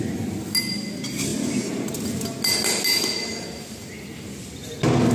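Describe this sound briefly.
Metal cup tapped against a metal sieve to knock crushed aggregate chips into it: a handful of sharp metallic clinks that ring briefly.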